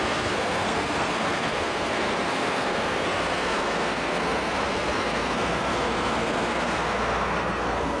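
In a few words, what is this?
river water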